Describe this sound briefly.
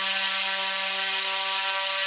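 T-Motor U13 100kV brushless motor spinning a 29-inch three-blade carbon-fibre propeller at full throttle on a test stand: a steady, loud hum with an even rush of air over it, holding constant pitch.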